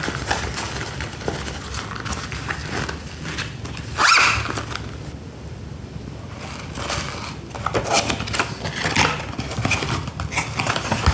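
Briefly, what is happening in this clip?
Hands handling packaging and a fabric pouch while tipping small decorations into slime trays: scattered short tearing and rustling sounds.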